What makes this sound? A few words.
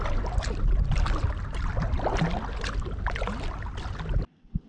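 kayak gear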